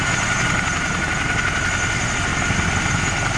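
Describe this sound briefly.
CH-47J Chinook helicopter's turbine running steadily on the ground, a low hum under a high, even whine.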